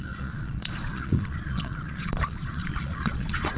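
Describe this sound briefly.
Outdoor river ambience.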